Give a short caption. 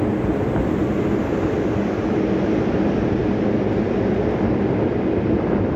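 Steady drone of ship machinery heard on the open deck: several low hum tones under a constant rushing noise, with wind on the microphone.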